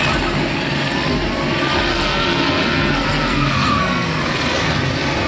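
A steady mechanical hum with a low rumble, the kind of sound engines make, and a faint tone that rises and falls once over about three seconds.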